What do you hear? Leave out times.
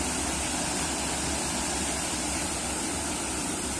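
Park fountain: rings of vertical water jets falling and splashing into the basin, a steady rushing hiss.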